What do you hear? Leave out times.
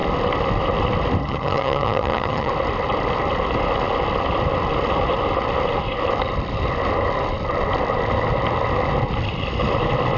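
Steady rush of wind buffeting the camera microphone on a road bike descending fast.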